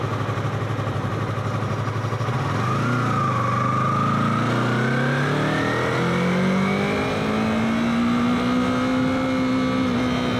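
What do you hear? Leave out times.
Yamaha R3's 321 cc parallel-twin engine running under way.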